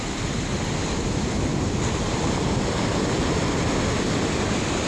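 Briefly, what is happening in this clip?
Surf washing up a sandy beach.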